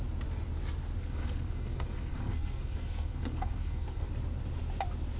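Steady low rumble of a car engine idling, heard from inside the cabin, with a few faint clicks of chewing.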